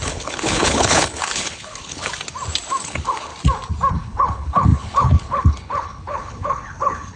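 A trogon calling: a long, even series of short repeated notes, about three a second, starting about two and a half seconds in. Before it there is a brief rustle, and a few low thumps fall among the notes.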